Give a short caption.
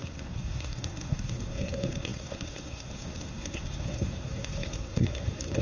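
Underwater ambience heard through a submerged camera: a steady faint hiss scattered with small clicks and crackles.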